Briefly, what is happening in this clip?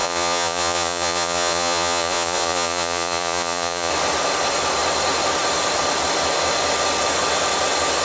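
Diesel-electric locomotives of a standing freight train idling: a steady drone with a constant high whine.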